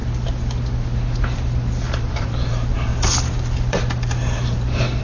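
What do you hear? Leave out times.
Steady low hum and faint room noise.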